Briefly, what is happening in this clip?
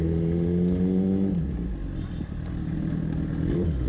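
Suzuki GSX-R1000's inline-four engine running under way, its pitch rising and falling again and again as the throttle is opened and closed through the ride.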